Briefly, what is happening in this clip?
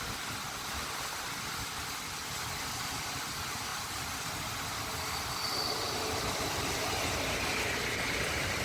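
PKP Intercity SM42 diesel shunting locomotive running as it comes by on the adjacent track, heard from an open window of a slowly moving train, with the rumble and rail noise of both trains.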